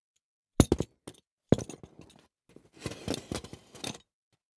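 Hard props handled on a foley table: a quick run of sharp knocks and clinks, then a rough scraping rattle lasting about a second near the end.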